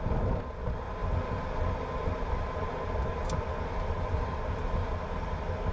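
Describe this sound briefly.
Steady road noise of a car driving on a wet road: a low rumble of engine and tyres with a constant hum.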